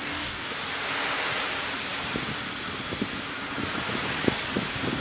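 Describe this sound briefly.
Night insects chirping.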